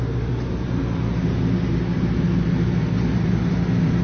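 Steady low mechanical drone of running machinery, a constant hum that grows a little louder about a second in.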